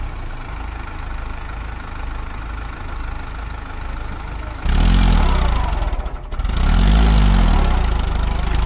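Mahindra Arjun Ultra 555 tractor's diesel engine running as the tractor strains to pull its soil-loaded trailer out of deep mud. About four and a half seconds in it gets louder and revs up and down three times.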